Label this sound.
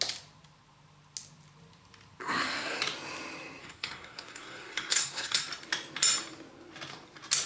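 pliers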